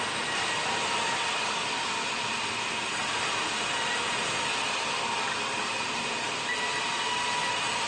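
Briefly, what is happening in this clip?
Sawmill band saw running and cutting lengthwise through a log, a steady loud hiss and whine.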